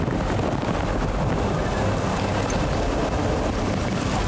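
A steady rushing, rumbling noise with no clear rhythm or pitch.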